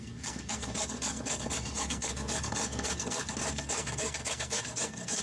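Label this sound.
grater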